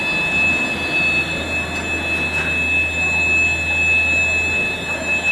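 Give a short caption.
60/10-tonne overhead bridge crane travelling along its runway.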